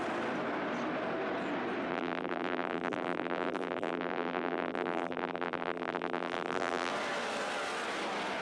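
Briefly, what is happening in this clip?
A field of winged dirt-track sprint cars racing at full throttle, their methanol-burning V8 engines running together in a loud, continuous blend that never drops off.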